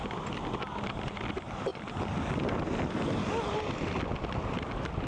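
Wind buffeting the camera's microphone in a loud, steady rumble, over floodwater rushing along a street gutter.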